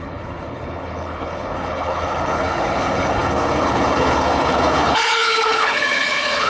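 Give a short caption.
A German fire truck's engine pulling away, its rumble and road noise rising.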